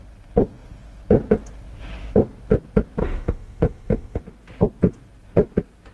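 A pen tapping and clicking on a smart board's writing surface during handwriting: about eighteen short, irregular taps.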